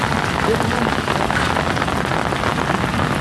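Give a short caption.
Rain and hail falling, a dense, steady patter of many small hits.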